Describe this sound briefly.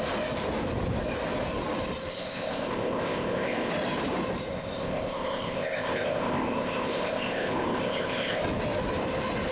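Freight cars of a mixed freight train rolling past at close range: a steady rumble and clatter of steel wheels on rail.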